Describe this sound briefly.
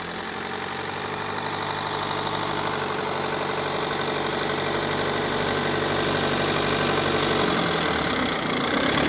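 GAZ Sobol 4x4 van's engine running under load as the van ploughs through deep untracked snow, growing steadily louder as it approaches.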